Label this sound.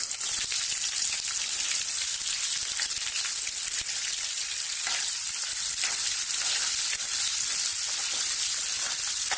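frying onions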